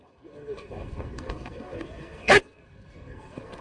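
Outdoor football practice ambience: a low bed of field noise and faint distant voices with scattered light clicks and knocks, broken about two and a half seconds in by one sharp, loud shouted "Hit!" starting a drill repetition.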